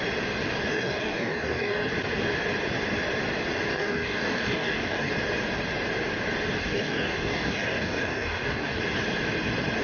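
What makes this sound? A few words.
passenger train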